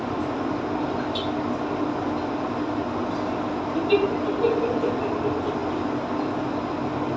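A steady hum with hiss, like a running fan or air conditioner, with a few faint clicks and light handling sounds in the middle.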